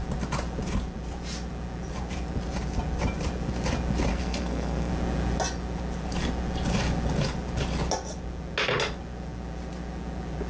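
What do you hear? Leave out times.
A metal utensil scraping and knocking repeatedly on halved pie pumpkins, scooping out the stringy pulp and seeds, with two longer scrapes late on. A low steady hum runs underneath.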